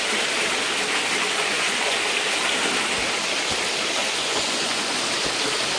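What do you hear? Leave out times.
Steady rushing of a flowing stream.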